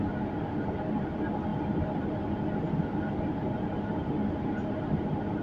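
Steady hum and rumble of a city transit bus running, heard inside the passenger cabin from a rear seat, with an even, unchanging engine and drivetrain drone.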